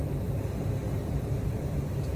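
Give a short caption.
Steady low rumble of an airliner's jet engines and rushing air, heard inside the passenger cabin during the climb after takeoff.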